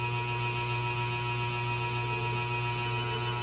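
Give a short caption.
A steady electrical hum made of many fixed tones, unchanging in level.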